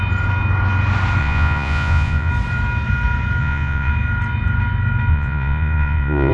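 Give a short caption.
Level-crossing bell ringing steadily over a low rumble as a Union Pacific freight train approaches.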